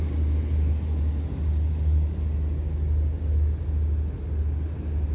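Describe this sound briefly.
Diesel passenger train running at a station platform, with a steady low engine rumble.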